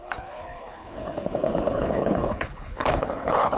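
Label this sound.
skateboard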